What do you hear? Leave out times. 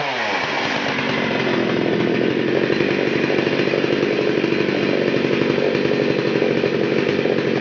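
Husqvarna 61 two-stroke chainsaw running at high revs while cutting rounds off a log.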